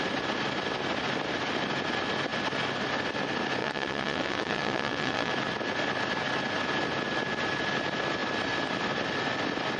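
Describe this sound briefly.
Helicopter in flight, heard from inside the cabin: a steady, loud engine and rotor drone with a constant high whine.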